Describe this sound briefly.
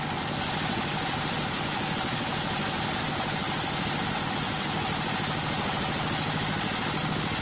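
Sawmill band saw running steadily as it cuts lengthwise through a weru (Albizia procera) log fed on its carriage.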